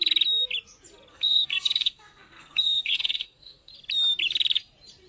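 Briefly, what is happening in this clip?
Female prenjak (ashy tailorbird) calling nonstop in a cage.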